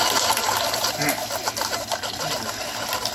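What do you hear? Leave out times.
Keurig single-serve coffee maker brewing, with a steady hum as a stream of coffee pours into a ceramic mug.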